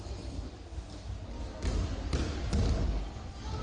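Dull thuds and footfalls of boys' feet and bodies on a padded wrestling mat, heaviest around two to three seconds in, in a large hall.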